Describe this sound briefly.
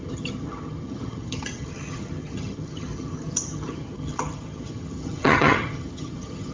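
Kitchen prep sounds over a steady hiss: a few faint clicks.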